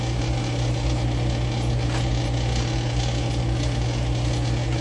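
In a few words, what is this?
electric motor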